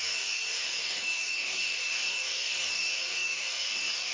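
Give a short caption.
A wooden mallet rapidly tapping a glued wood patch into a slab tabletop.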